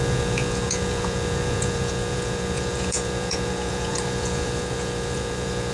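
Two-month-old Puspin x Persian kitten eating from a metal plate: a few short, sharp clicks of teeth and food against the plate, the loudest right at the start and about three seconds in, over a faint steady hum.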